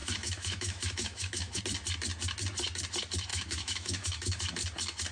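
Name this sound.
dog paws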